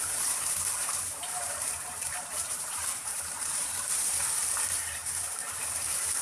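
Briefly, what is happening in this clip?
Prawns cooking in a thick tomato and coconut-milk masala in a non-stick frying pan, sizzling with a steady hiss while a silicone spatula stirs them.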